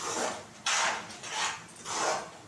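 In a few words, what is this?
spatula on pan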